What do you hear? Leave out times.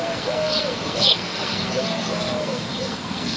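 Birds singing, with short high chirps repeating throughout.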